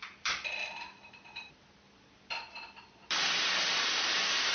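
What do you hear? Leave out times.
Short clinks and knocks as glass items are set down on a tiled ledge.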